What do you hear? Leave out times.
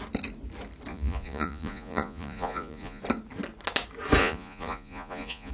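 Close-miked chewing of a cream-filled croissant: the flaky pastry crackles and crunches with wet mouth sounds between, and several louder crunching bites stand out along the way.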